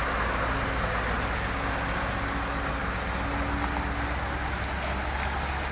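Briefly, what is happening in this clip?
Scania 164G V8 truck running as it pulls away under load and drives past.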